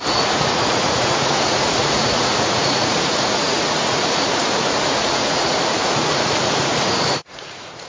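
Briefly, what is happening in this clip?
Steady rushing of a clear stream running over shoals and rapids, an even wash of water noise broken by a few brief dropouts.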